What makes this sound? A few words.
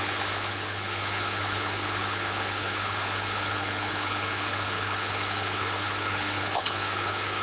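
lathe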